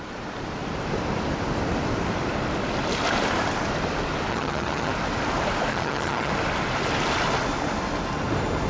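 Ocean surf: a steady wash of waves fading in, with two waves swelling and breaking about three and seven seconds in.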